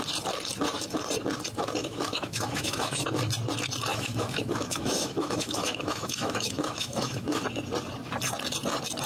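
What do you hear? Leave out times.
Close-miked mouth sounds of eating peanut sauce: a steady, dense run of wet chewing clicks and smacks.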